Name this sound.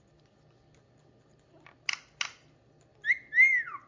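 parrot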